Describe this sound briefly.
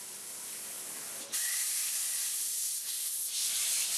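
Hand-held air plasma cutter cutting steel C-channel: a loud, steady hiss of arc and air in three long runs, each starting with a thin rising whistle. Between them are a short pause and a quieter stretch with a couple of sharp knocks.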